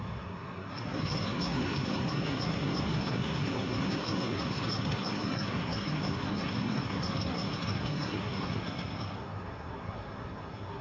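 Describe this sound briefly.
Case Maxxum 140 tractor pulling a Feraboli Extreme round baler through hay, running steadily.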